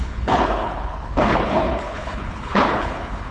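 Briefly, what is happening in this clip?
Padel rally.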